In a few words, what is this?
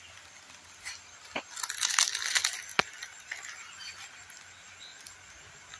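rustling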